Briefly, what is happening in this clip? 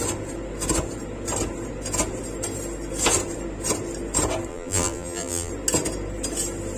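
Two metal spatulas chopping and scraping crispy wheat pieces on the steel cold plate of a rolled ice cream pan.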